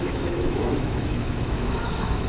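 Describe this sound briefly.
Outdoor ambience: a steady high-pitched insect trill with a few short bird chirps over a low rumble.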